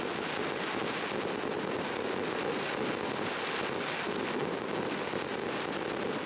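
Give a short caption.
Fireworks display: a dense, continuous crackling and popping of many shells bursting at once.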